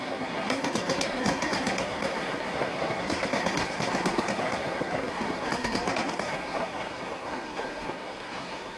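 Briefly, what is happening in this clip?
Metrotren electric commuter train running past and pulling away, its wheels clicking over rail joints in quick groups over a steady rumble.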